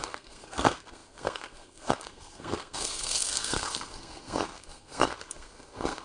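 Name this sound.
ice eating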